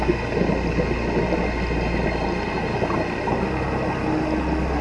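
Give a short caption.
Distant motorboat engines droning steadily, heard through the water during a scuba dive, with the gurgle and crackle of a diver's exhaled regulator bubbles.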